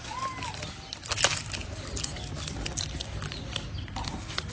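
A baby monkey gives one short squeak that rises and falls, about half a second in. Around it are scattered small clicks and crinkles of handling and chewing among snack wrappers, with a sharper click about one and a half seconds in.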